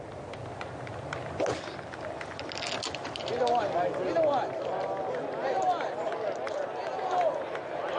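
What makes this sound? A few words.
golf crowd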